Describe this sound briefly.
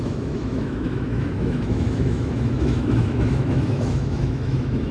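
Double-stack intermodal freight train's well cars rolling past: a steady, heavy rumble of steel wheels on rail.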